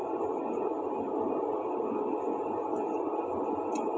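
A steady, even rushing noise with a few faint, short ticks of a knife paring peel, the sharpest about four seconds in.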